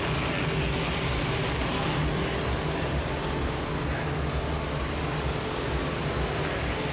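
Steady hall noise at an indoor car show: a constant low hum under a wash of distant crowd voices.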